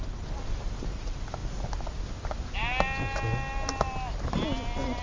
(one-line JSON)
{"title": "Shetland Islands, UK - Sheep grazing on Sumburgh Head, accompanied by seabirds and tourists", "date": "2013-07-31 20:30:00", "description": "Sumburgh Head is very popular with walkers, as you can quite easily see Puffins around there, and occasionally Whales are spotted from the viewpoints around the cliffs. It is an extraordinarily beautiful place, bordered on all sides with steep rock edifices, and on the grassland all around the car park, sheep are grazing. I am not sure that these sheep are actually grown for wool; they looked like meaty little Suffolk sheep rather than Shetland sheep grown for wool, but as is often the case in Shetland where you are never more than 3 miles from the coastline, there is a wonderful mix of grazing and pastoral sounds with maritime and seaside sounds. At this moment, a lamb was quite insistently baa-ing, very close to me on the path. As I stood very still, listening and recording with my trusty EDIROL R-09, a family passed me on the path, and several birds (I think perhaps even some oyster catchers?) flew by overhead.", "latitude": "59.86", "longitude": "-1.27", "altitude": "16", "timezone": "Europe/London"}